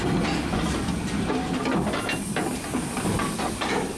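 Rail-mounted scrapyard jib crane at work with a load on its hook: its machinery runs with a steady low noise and irregular metallic clanks and knocks.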